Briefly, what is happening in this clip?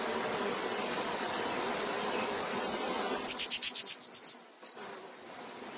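A high, fast-pulsed trilling call.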